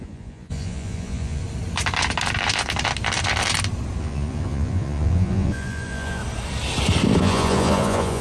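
A car tyre crushing a small plastic toy with a fast crackling crunch lasting about two seconds. Then the tyre rolls over a sheet of bubble wrap, the bubbles popping in scattered sharp cracks, the loudest about two-thirds of the way through, over the car's low rumble.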